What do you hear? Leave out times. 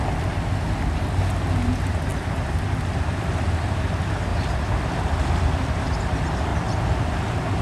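Low, steady engine drone of a ship passing close by, over a wash of wind and water noise.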